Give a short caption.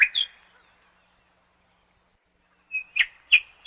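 Birds chirping: two short bursts of high chirps with quiet between them.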